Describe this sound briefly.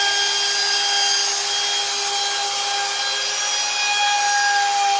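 Bosch Colt trim router running with a steady high whine as a small roundover bit rounds over the edges of a walnut piece.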